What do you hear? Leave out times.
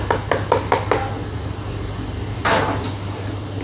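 Slotted metal spatula scraping and knocking against a metal kadai while spices are stirred into frying masala, over a light sizzle.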